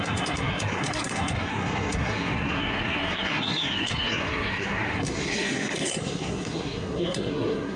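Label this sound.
ambience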